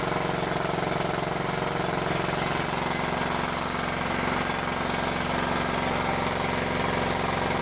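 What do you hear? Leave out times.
A Husqvarna LT126 riding mower's Briggs & Stratton engine catches at once on choke and runs steadily.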